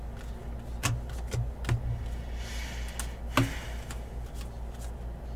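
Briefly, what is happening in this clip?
Baseball trading cards being handled and flicked through.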